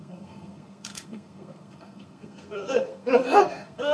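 A woman wailing and sobbing in high, wavering cries, starting about three seconds in after quiet room tone with a single click.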